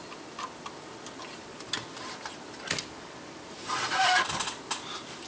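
Scattered small clicks and taps of hands handling the plastic and metal parts of an opened thin client. The sharpest click comes about two and a half seconds in, a brief scrape follows about a second later, and one more click comes near the end.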